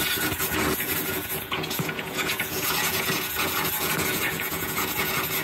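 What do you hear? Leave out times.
Metal putty knife scraping thick old grease off a steel saw blade guard, in irregular strokes, with the blade wiped into a plastic bowl between scrapes.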